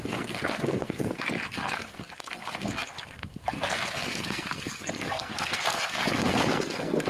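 Pond water splashing and sloshing irregularly as a man wades and works his arms through it.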